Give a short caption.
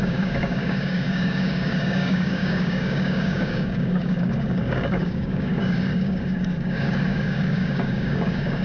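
A vehicle engine running at a near-constant speed: a loud, continuous drone with a steady pitch.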